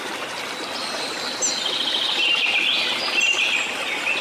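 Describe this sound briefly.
Small birds chirping and singing in bursts of quick, repeated short notes over the steady rush of running water.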